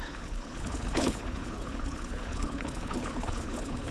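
Mountain bike rolling downhill on a dry dirt trail: tyre noise on loose dirt and the bike rattling over bumps, with a sharper clatter about a second in. A low wind rumble sits on the microphone throughout.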